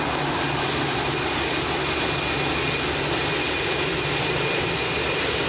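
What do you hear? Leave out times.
Boeing 787-9 Dreamliner's jet engines running at taxi power: a steady rush with a faint whine.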